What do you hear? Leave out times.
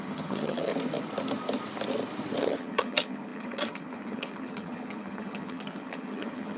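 Soft, irregular tapping of fingers typing on a compact keyboard with round plastic keys.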